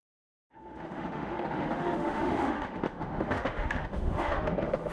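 Skateboard wheels rolling on concrete sidewalk: a steady low rumble with scattered sharp clicks, starting less than a second in.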